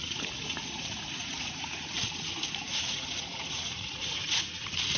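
Dry bamboo leaf litter rustling and crackling as it is scraped and dug with a stick, with a handful of sharp crackles in the second half. Under it a steady hiss like flowing water.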